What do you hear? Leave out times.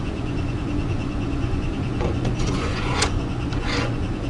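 Light scrapes and clicks of hands working linear bearing blocks on a 3D printer's smooth steel rods.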